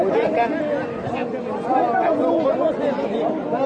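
Several voices talking over one another at once, a jumble of overlapping chatter.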